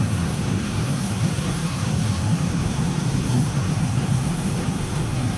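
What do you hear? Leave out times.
Hot air rework station blowing steadily onto a Wi-Fi module to melt its solder for removal, a continuous even rush of air.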